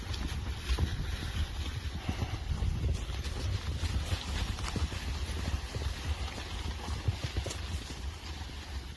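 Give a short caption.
Hoofbeats of a herd of horses running on grass pasture.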